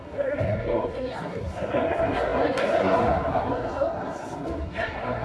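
Indistinct players' voices calling across a large indoor soccer hall, with a few dull thuds of the ball being kicked and knocked about on the turf.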